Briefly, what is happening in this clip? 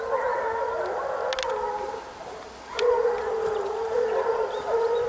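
A pack of hunting hounds baying together, many overlapping wavering cries.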